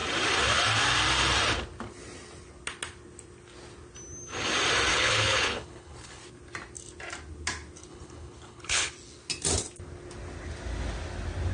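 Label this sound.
cordless drill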